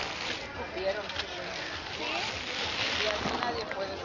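Clear plastic bag crinkling in two bursts of rustle, one at the start and a longer one from about two seconds in, over the chatter of voices around a market stall.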